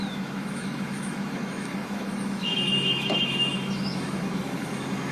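Steady rumble of distant road traffic in an open park, with a few short, faint chirps. About two and a half seconds in there is a brief high, steady tone lasting under a second.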